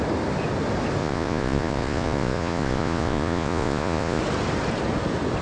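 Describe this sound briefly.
Ocean surf breaking and washing in over the shallows, a steady loud rush of white water, with wind buffeting the microphone.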